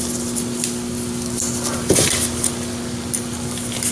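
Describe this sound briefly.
Number 4 self-tapping sheet-metal screws being driven into a soft 3D-printed TPU part, heard as faint small clicks and scrapes of the screw and tool.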